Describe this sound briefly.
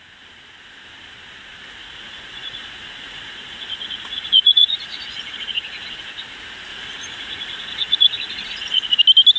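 Greater horseshoe bat echolocation calls heard through a bat detector: clusters of rapid warbling chirps over the detector's steady hiss.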